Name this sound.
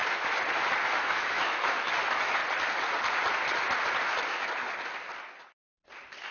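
applause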